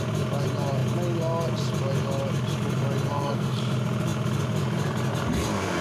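Yamaha RD350 LC YPVS liquid-cooled two-stroke parallel twin idling steadily, freshly put back together and running on a temporary fuel supply.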